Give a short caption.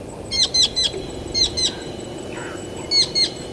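Wild birds calling.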